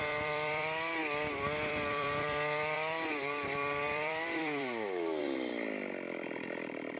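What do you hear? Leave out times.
Stihl MS 382 two-stroke chainsaw ripping a log lengthwise at full throttle, its pitch dipping and recovering again and again as the chain bites into the wood.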